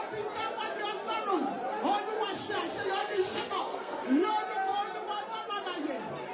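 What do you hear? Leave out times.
Many voices praying aloud at once, overlapping into a continuous chatter that echoes in a large hall: a congregation praying in pairs.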